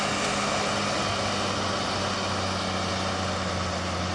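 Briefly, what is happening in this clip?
Diesel farm tractor engines working steadily under load in the field.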